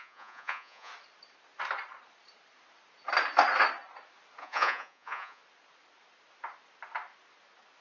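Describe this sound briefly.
Irregular metal clinks and clatters of tools and bolts being handled while a bench vise is bolted to a wooden workbench.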